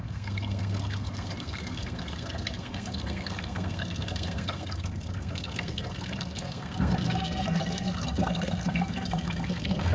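Rainwater dripping and trickling, a dense patter of small drops. There is a dull knock about seven seconds in, and a louder one about ten seconds in.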